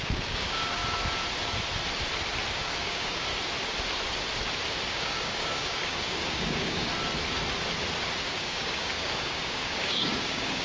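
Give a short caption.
Steady rain falling.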